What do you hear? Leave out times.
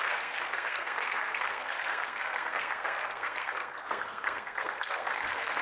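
Concert audience applauding steadily.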